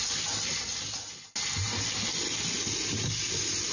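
Cold tap water running onto blanched green beans in a stainless steel colander in a sink, rinsing them to stop the cooking. The flow cuts out abruptly about one and a half seconds in and resumes straight away.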